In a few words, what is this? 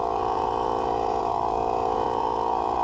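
tire inflator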